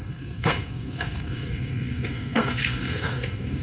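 Steady high-pitched insect chirring, typical of crickets, with two sharp knocks about two seconds apart.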